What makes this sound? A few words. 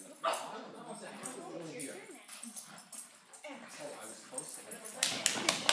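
dog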